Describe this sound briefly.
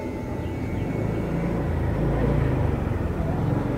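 Low, uneven rumble of distant vehicles, with no train passing close by.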